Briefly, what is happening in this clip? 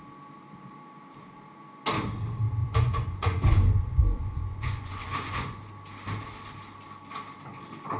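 Frozen mixed vegetables tipped from a plastic bag into a cooking pot.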